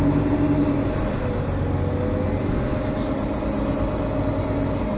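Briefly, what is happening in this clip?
Mercedes-Benz O530 Citaro city bus's diesel engine and drivetrain heard from inside the bus while it drives between stops, the engine note rising and falling.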